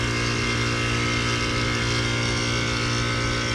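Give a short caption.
A 1990 York Stellar Series heat pump's outdoor unit running steadily.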